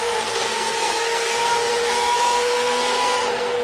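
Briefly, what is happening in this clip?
Ferrari 348's 3.4-litre V8 through a Kreissieg aftermarket exhaust, accelerating hard through the gears with a high howl.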